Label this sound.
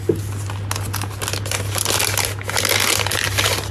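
scissors and paper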